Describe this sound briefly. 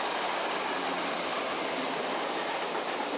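Passenger train passing close by, led by CSX F40 diesel locomotives.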